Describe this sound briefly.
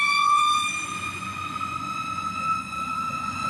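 Fire engine sirens sounding loud.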